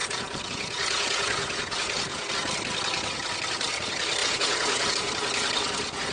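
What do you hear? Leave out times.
An engine running continuously with a rough, rattly noise.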